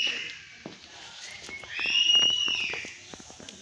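A bird calling in high whistled notes: a short arched whistle at the very start and a longer, louder arched whistle about two seconds in, with rapid clicks around it.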